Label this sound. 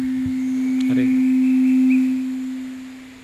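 tone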